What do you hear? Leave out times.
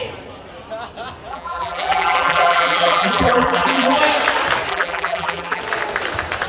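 A basketball bouncing on a gym floor, with players' voices echoing in the hall.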